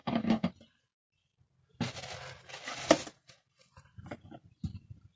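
Plastic tray and cloth rag handled over a plastic jerry can: a short rustle, then a longer scraping, rustling noise that ends in a sharp knock about three seconds in, followed by a few small knocks.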